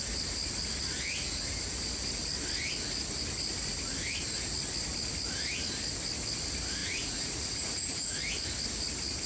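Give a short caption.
Insects chirring steadily in two continuous high tones, the lower one finely pulsed.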